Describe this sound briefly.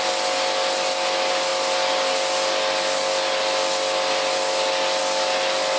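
Kärcher cleaning machine running steadily on the cellar floor: an even rushing with a constant motor whine.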